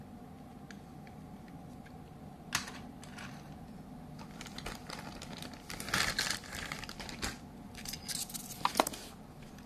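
Clear plastic bag crinkling and rustling in irregular bursts, mixed with light clicks of a hard plastic toy train car being handled, starting about two and a half seconds in and ending a second before the end.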